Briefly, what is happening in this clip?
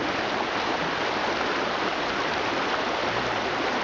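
Shallow river rushing steadily over rocks, with a low rumble underneath for most of the first two-thirds and a brief run of high chirps a little after it stops.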